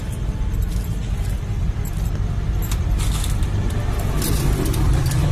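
Street-stall ambience: a steady low traffic rumble with scattered light metallic clinks and jingles, more of them near the end.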